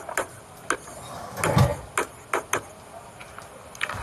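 Pen tapping and clicking on a writing board as a heading is written and underlined: a string of sharp, irregular clicks through the first three seconds, with a duller knock a little under two seconds in.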